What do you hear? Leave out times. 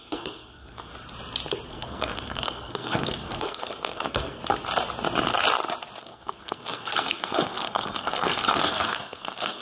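Book packaging being crinkled and torn open by hand: irregular crackling and rustling with brief lulls.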